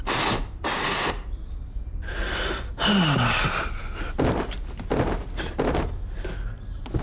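Two loud, short puffs of breath blown hard, as in mouth-to-mouth resuscitation given to a small bird. About two and a half seconds in comes a longer breathy vocal sound that falls in pitch, followed by a few light clicks.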